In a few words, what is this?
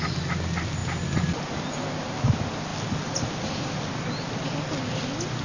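rooster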